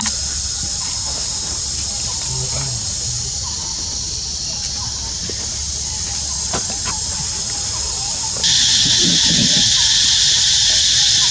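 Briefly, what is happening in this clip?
A steady, high-pitched chorus of insects buzzing.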